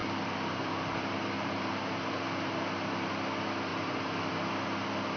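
Steady background hum with a constant hiss, unchanging throughout, with no other sounds.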